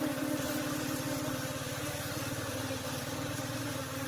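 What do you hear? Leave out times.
Many honeybees buzzing at a hive entrance as they fight off attacking ants.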